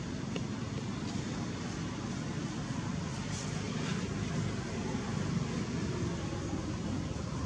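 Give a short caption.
Steady outdoor background noise of motor traffic.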